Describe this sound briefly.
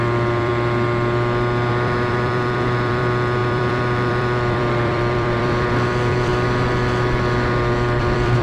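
Electric motor and propeller of a Versa flying wing in cruising flight, picked up by the onboard camera: a steady droning hum with a stack of whining overtones, shifting slightly in pitch a few times.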